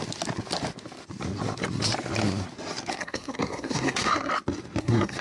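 Handling noise of small plastic toy pieces and a cardboard box: irregular clicks, scrapes and rustles as the parts are picked up and moved around.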